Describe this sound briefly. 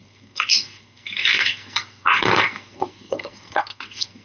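A hardcover picture book's page being turned: a series of short paper rustles and crinkles.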